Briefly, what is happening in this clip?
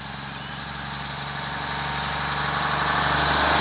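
Vintage trucks and cars passing on the road in two waves, engine and tyre noise building, peaking and fading.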